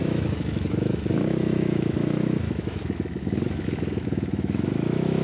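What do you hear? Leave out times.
Small single-cylinder engine of a trail-modified Honda Wave 125 motorcycle being ridden off-road.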